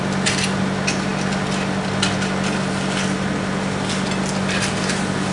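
Battered, deep-fried paper banknotes being handled on a plate, giving scattered light crackles and clicks, over a steady low hum.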